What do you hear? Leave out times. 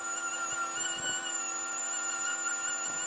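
Handheld orbital sander running with a steady high whine as it sands the gelcoat of a fibreglass boat hull, roughing it up for paint.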